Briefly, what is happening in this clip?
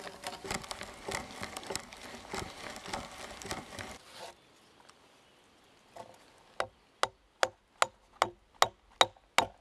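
A hand auger bores into a log, turning with crunching and creaking. After a short pause a hatchet's poll knocks a wooden peg into a drilled hole in the log.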